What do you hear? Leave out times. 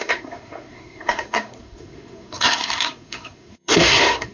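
A few light clicks as screws are set into the plastic base of a meat grinder.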